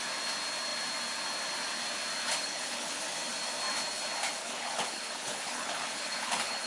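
Steady whir of an electric motor-driven appliance, with a thin high whine that stops near the end and a few light clicks over it.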